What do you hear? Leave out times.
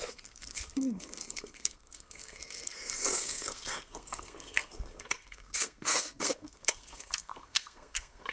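Close-up eating sounds of raw shrimp in spicy marinade: shells cracking and crackling as gloved hands peel them, with biting and chewing of the raw shrimp. Dense small clicks run throughout, with a few louder, longer stretches of noise.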